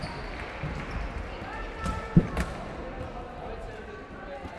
SIbeliova Praha, Česká republika - Floorball Match
321 teams from 14 countries take part in the 10th International Youth Floorball Tournament, the Prague Games 2013. The youth match at the Tatran Sport Center in Stresovice.